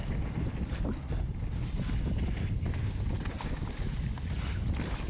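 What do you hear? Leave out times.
Wind buffeting the microphone of a mountain bike's first-person camera on a fast descent of a dirt trail, with a steady low rumble of tyres on dirt and many short clicks and knocks from the bike rattling over the bumps.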